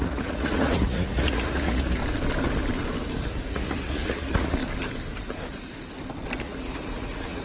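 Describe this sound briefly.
Hardtail mountain bike rolling fast over dirt singletrack: a steady rush of tyre noise and wind on the microphone, with occasional knocks and rattles from the bike as it hits bumps.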